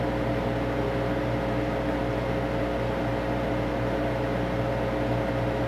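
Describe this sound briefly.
Restored 1925 Oriole Model 7B battery radio playing through its Peerless loudspeaker, giving a steady static hiss with a faint steady hum as it is tuned across an empty stretch of the AM band, with no station coming in.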